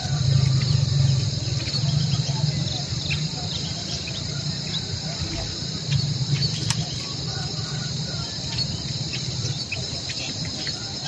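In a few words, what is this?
insects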